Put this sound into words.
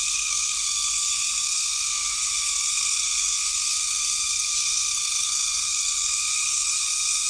Soundscapes > Nature
Cicadas in Erawan Forest, Thailand (Feb 25, 2019)
Recording of intense cicada chorus in the forest of Erawan, Thailand. High-pitched insect sounds.